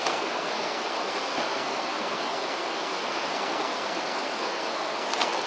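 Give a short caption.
Mountain stream rushing steadily over rocks, with a few faint clicks now and then.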